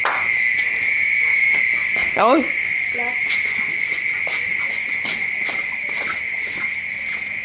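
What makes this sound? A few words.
cricket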